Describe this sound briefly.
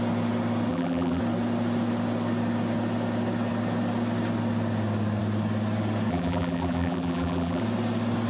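Heavy diesel engine of a mobile scrap shredder running steadily under load as a car is fed in, a loud even low drone.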